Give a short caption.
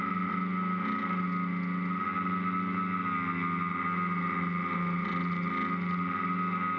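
Tricopter's motors and propellers running with a steady hum and a high whine, heard through the onboard camera. The pitch wavers slightly as it flies low along the ground.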